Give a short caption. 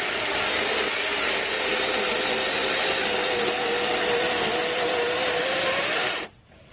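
DeWalt cordless brushless chainsaw cutting through a 6x6 wooden post: a steady motor whine and chain noise.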